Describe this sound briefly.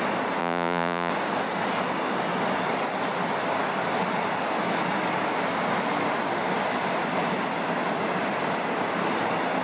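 Container freight train hauled by a JR Freight EF81 electric locomotive passing through a station at speed.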